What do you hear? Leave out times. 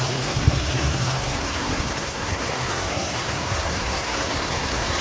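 Solar-powered paddlewheel aerator churning and splashing pond water, a steady rush of spray.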